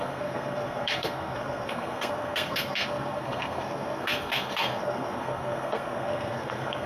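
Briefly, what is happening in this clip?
Raw fish pieces being handled in a metal bowl.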